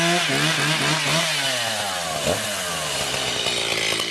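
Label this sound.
chainsaw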